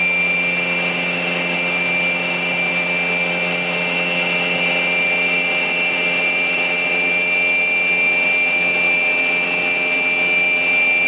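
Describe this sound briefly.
PAUL K3U800 multi-rip saw running steadily without a break: an even motor hum with a constant high whine over it.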